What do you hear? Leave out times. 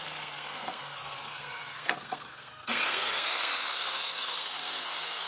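Evolution mitre saw cutting roofing tiles.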